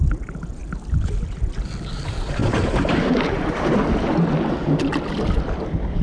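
Wind buffeting the microphone as a low rumble, with a louder rushing noise from about two and a half seconds in.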